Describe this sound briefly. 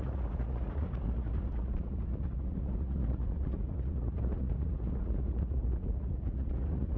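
Wind buffeting the microphone on a motorcycle at highway speed: a steady, loud low noise with no breaks.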